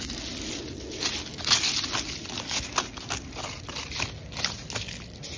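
Dry fallen leaves crinkling and crunching as a hand scrapes through the leaf litter on the forest floor, in a string of short irregular crackles.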